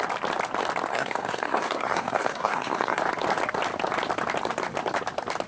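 A crowd of guests applauding steadily, with one person clapping close by.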